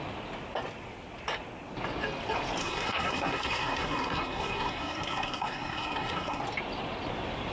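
Water pouring from a metal bottle into a metal kettle, starting about two seconds in with small splashes, after two sharp clicks.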